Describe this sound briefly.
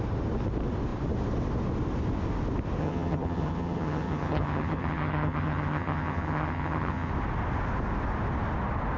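Steady road and wind noise from a car driving at speed, with a low, constant rumble of tyres and airflow.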